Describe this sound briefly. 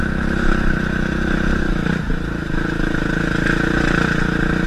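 Dirt bike engine running steadily as the bike is ridden along a rough dirt trail, with small rises and falls in revs and the chassis clattering over bumps.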